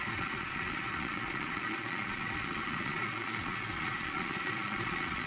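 Eureka Mignon Specialità espresso grinder running steadily, its motor and 55 mm flat burrs grinding coffee beans on a timed dose.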